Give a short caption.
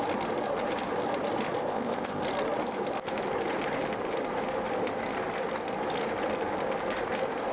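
Horizontal water mill running: a steady, rapid mechanical clatter over a constant hum as the millstone turns and grinds maize.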